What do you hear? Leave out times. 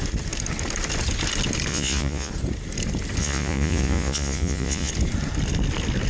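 Wind rushing over the microphone of a downhill mountain bike riding fast over rough ground, with the bike rattling and scattered sharp clicks and knocks from the trail.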